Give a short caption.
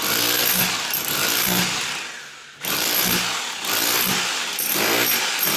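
Handheld electric power tool working in stop-start bursts against the foot of a brick wall, hacking off the old plaster.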